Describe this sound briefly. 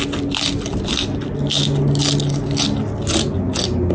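Close-up sounds of a person eating lettuce wraps: crisp, crunching bites of fresh lettuce and chewing.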